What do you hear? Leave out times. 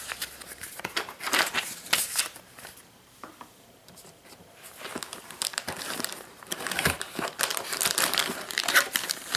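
Clear plastic bag crinkling around a handheld two-way radio as it is handled and lifted out of its cardboard box.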